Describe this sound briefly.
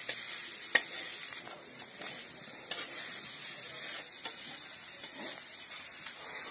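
Scattered clicks and scrapes of a spatula stirring poha in a small iron kadai over a wood fire.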